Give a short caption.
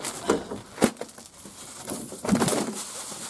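Irregular knocks, bumps and clatter of loose items and a wooden board being shifted around in the cargo area of a small van, with a couple of sharper bangs.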